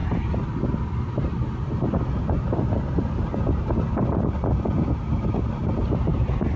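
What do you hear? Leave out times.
Road noise inside a moving taxi: a steady low rumble of tyres and engine, with frequent short clicks and knocks.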